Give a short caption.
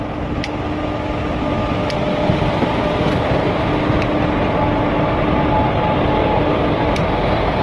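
Indian Railways WAG-5 electric locomotive passing close by at the head of a freight train: a steady rumble of wheels on rail with a hum from the locomotive.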